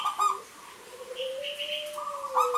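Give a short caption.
Zebra doves (local perkutut), male and female, cooing back and forth in short repeated phrases.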